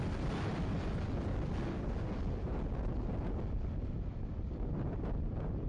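Loaded steel-coil wagons of a freight train rolling past close by: loud steady wheel-on-rail noise with clicks as the wheels cross rail joints. Wind noise on the microphone runs through it, and the noise eases slightly as the last wagon passes, about four seconds in.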